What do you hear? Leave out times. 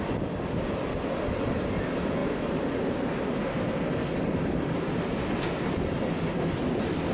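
Freight train rolling past, a steady loud noise of railcars and wheels running on the rails.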